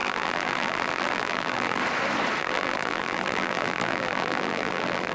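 Large theatre audience applauding, a dense steady clapping that eases off slightly toward the end.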